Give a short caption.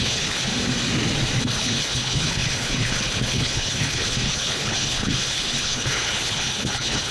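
Steady rushing of a small waterfall in a mountain stream. Soft knocks and rustles of handling close to the microphone come and go over it.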